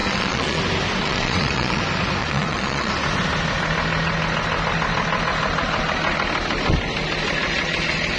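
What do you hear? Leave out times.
Diesel engine of a bare Hino RK bus chassis running steadily as the chassis rolls slowly past on a wet road, with a constant hiss from the tyres and spray.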